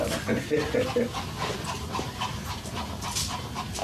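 Hairbrush drawn through long hair in soft, quick swishing strokes, with a few brief faint voice sounds in the first second.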